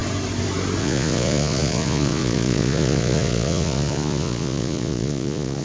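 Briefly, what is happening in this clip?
A motor vehicle driving past.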